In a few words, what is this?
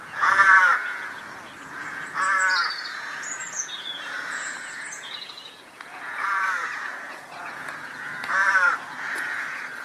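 bird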